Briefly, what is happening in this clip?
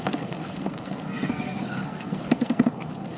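Wet cast net being hauled up by hand, water dripping and pattering off the mesh with scattered small clicks. A few short high chirps come through faintly.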